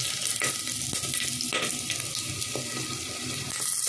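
Whole spices (cumin seeds, bay leaves, cinnamon, green and black cardamom, black peppercorns) sizzle in hot oil in an aluminium pressure cooker, with a steady hiss and scattered sharp crackles. Near the end the sizzle jumps much louder as sliced onions go into the oil.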